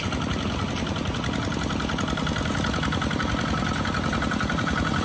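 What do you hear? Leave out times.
Kubota single-cylinder diesel engines of two-wheel walking tractors chugging at a fast even beat, working under load as they haul trailers of rice sacks through deep mud.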